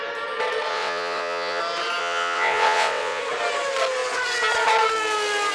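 Formula One car's 2.4-litre V8 engine running at high revs, a high-pitched note that holds and then slides gradually lower from about two and a half seconds in.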